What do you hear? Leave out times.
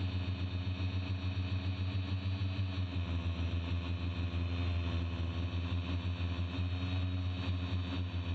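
DJI F450 quadcopter's brushless motors and propellers running in flight, picked up by the camera on the aircraft: a loud, steady, pitched drone.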